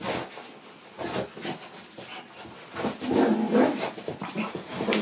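A pug's quick, irregular breaths and short noises as it lunges at and backs away from a small toy, with a louder low vocal sound from the dog lasting about a second, starting about three seconds in.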